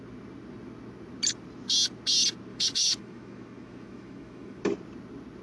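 Black francolin calling: a short note followed by four loud notes in quick succession, the phrase lasting under two seconds. A single sharp click about four and a half seconds in.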